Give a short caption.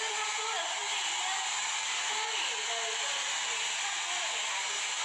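Handheld hair dryer running steadily while a stylist blow-dries and brushes hair, a constant even rush of air.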